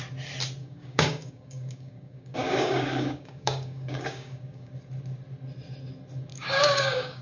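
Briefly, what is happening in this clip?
Pull-ring lid of a small pink can being pried open.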